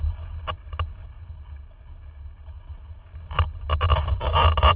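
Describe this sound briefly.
Windsurfing heard from an action camera on the rig: wind rumbling on the microphone, with bursts of rushing, splashing water against the board and frequent short knocks and scrapes from the rig.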